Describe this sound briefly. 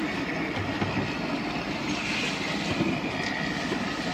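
Purse-seine fishing boat's engine running steadily, with a few short knocks and clicks over the drone.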